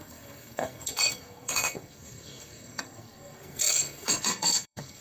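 A metal spoon scraping and clinking against a ceramic plate and a metal mixing bowl as minced meat is scraped off the plate: a few sharp clinks in the first two seconds, then a quick run of several near the end.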